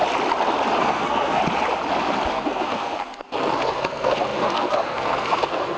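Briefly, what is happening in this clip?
Small lake waves lapping and washing against a rocky shore in a steady, irregular splashing.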